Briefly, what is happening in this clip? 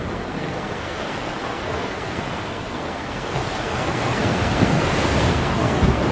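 Ocean surf.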